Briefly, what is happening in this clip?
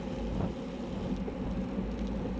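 Wind buffeting the microphone of a handlebar-mounted camera on a road bike at race speed, over a steady rumble and hum from the tyres on the road.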